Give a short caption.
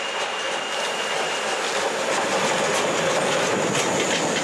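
London Underground 1962 Stock train running slowly past along the platform, its wheels clattering over the rail joints.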